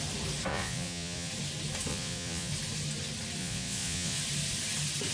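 Pieces of meat frying in a wide pan with a steady sizzle, with two sharp clicks, one about half a second in and one near the end.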